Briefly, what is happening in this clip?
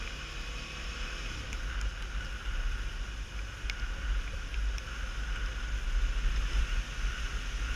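Single-cylinder Honda XR250 Tornado motorcycle riding along a wet gravel road, its running heard under heavy wind buffeting on the microphone, with a few faint ticks scattered through.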